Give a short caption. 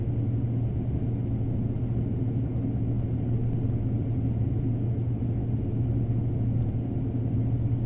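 Combine harvester shelling corn, heard from inside the cab: a steady low drone of the engine and threshing machinery, unchanging throughout.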